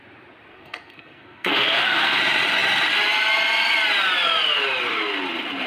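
Preethi Zodiac mixer grinder's 750 W motor spinning the food-processor jar's grating disc as cabbage is pushed down the feed tube. It starts abruptly about one and a half seconds in, runs with a steady whine, then falls in pitch as it winds down near the end.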